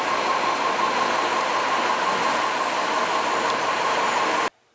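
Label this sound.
train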